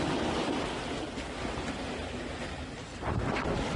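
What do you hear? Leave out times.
Small waves breaking and washing up the sand.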